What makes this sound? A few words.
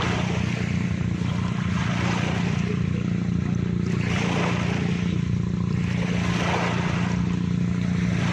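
ocean waves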